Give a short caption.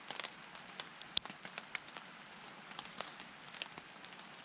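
Small wood fire crackling.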